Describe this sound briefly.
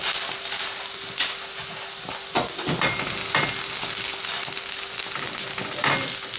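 Oil and butter sizzling steadily under a layered flatbread frying in a pan.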